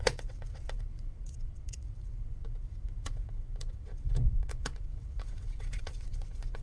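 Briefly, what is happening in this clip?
Small screws being driven by hand with a screwdriver into a display frame: stretches of fine rapid ticking and scattered sharp clicks and taps.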